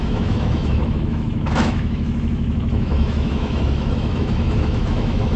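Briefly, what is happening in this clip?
Sailboat's inboard diesel engine running steadily at low revs under motor, a low rumble heard from the cockpit.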